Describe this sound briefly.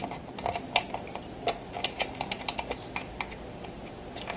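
Quick light clicks and taps of a motorcycle's plastic coolant reservoir tank being handled and worked into place against the bike's frame and wiring.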